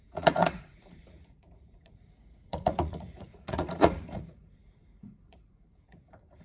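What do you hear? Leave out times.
Lazy-tong pop rivet gun setting a rivet through a vehicle's body panel: metallic clicks and clanks from the scissor linkage as it is squeezed, in about five separate bursts.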